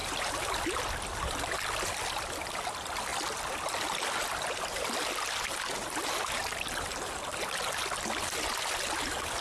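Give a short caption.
River water lapping and splashing in small waves, with many short irregular splashes and the level rising and falling in gentle surges.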